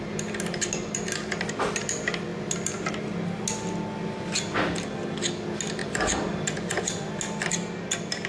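Many small, irregular metal clicks and taps as a wrench works the bolts of the H bushing that clamps a steel shaft in a cast band wheel.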